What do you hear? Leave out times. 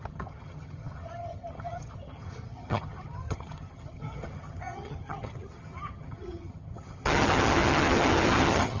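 Outdoor trail ambience: scattered footsteps on a dirt path and faint voices over a low, steady background hiss.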